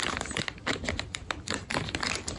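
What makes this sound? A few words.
plastic bag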